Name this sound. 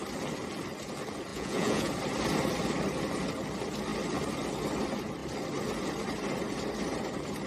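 rain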